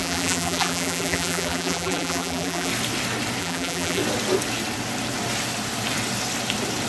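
Chicken pieces sizzling in ghee and chili-spice paste in a frying pan, a steady hiss. A wooden spatula stirring through them adds a few light scrapes and knocks.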